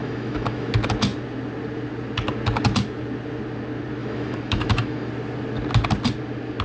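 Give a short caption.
Fast typing on a mechanical keyboard: a continuous run of key clacks with some sharper, louder strikes, over a steady low hum.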